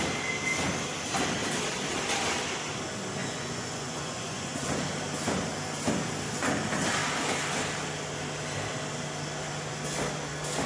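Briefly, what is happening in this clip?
Automatic corrugated-cardboard partition assembly machine running: a steady mechanical hum with rapid, irregular clacking and clicking from its feeding and inserting mechanisms.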